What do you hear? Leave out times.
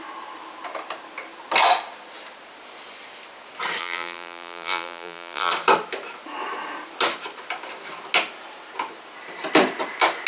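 Screwdriver and copper wire clicking and tapping against the metal terminal screws of a heavy-duty wall outlet as it is wired by hand.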